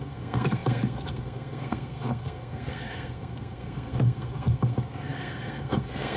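Fingers pressing and working material over a plastic skull. There are faint handling sounds and a few light taps and knocks, the sharpest a little past the middle, with a brief rustle near the end, over a low steady hum.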